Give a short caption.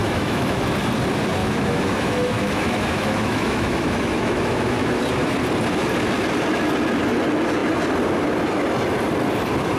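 Express passenger train hauled by an EP2K electric locomotive passing close by. The steady rumble of coach wheels on the rails.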